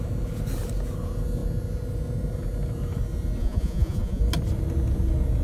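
Box truck engine running, a steady low rumble heard from inside the cab with a thin steady hum over it. The rumble grows a little louder about four seconds in, and there is a single click shortly after.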